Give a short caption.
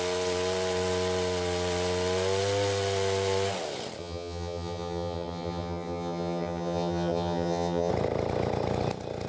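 Stihl 090 two-stroke chainsaw with a 5-foot bar running at full throttle in a chainsaw mill, cutting lengthwise through a log.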